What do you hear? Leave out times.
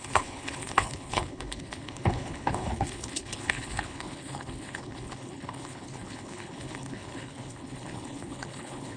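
Sliced marinated pork and onion sizzling in a hot oiled granite-coated pot.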